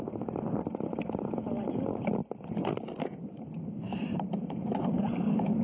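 Wind buffeting the microphone of a handheld phone on a moving bicycle, with scattered clicks and knocks from handling and the bike. The rush drops out briefly near the middle, and a quick run of sharp clicks follows.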